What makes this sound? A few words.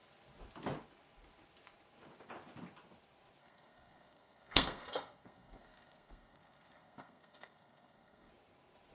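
frying pan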